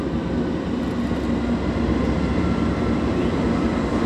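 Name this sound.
freight train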